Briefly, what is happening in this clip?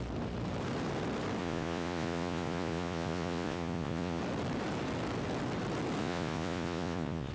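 Light aircraft's engine and propeller running, heard through the open jump door with heavy rushing wind on the microphone.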